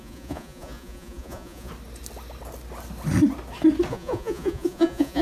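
Pet guinea pig squeaking for a treat: a quick run of short squeaks, about four a second, starting about three seconds in, the first ones the loudest.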